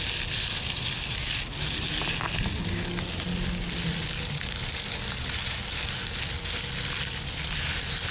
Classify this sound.
Sound effects > Natural elements and explosions